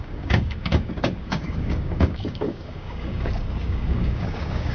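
Steady low rumble of a sportfishing boat under way, with wind and water noise. Over it comes a quick run of sharp clicks and knocks in the first two or three seconds, then a few more scattered ones.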